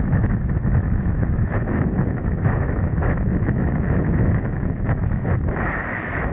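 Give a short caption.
Steady wind buffeting on the microphone of a camera riding a towed tube at speed, mixed with the rushing hiss and splash of water and spray beneath it.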